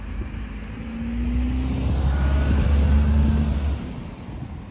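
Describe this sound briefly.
Cars driving past close by on the road.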